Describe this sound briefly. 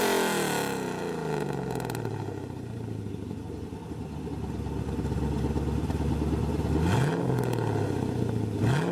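Exhaust of a Mercedes 380SL with a swapped-in GM LS V8, running through C5/C6 Corvette exhaust manifolds and a straight pipe to a single muffler with no resonator.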